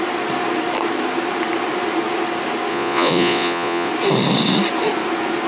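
A baby's noisy, snore-like breaths as it dozes off: two breathy breaths in the second half, over a faint steady hum.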